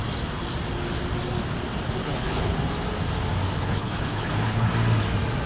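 Steady road traffic noise, with a vehicle's low engine hum swelling briefly about four and a half seconds in.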